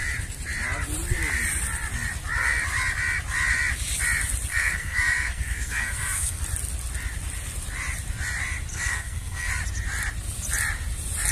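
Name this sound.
bird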